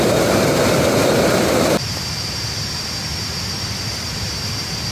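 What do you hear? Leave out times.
Forest stream rushing over rocks: a steady, loud noise of flowing water, cut into several stretches of differing loudness.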